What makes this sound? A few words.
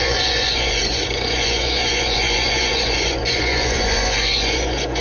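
knife sharpener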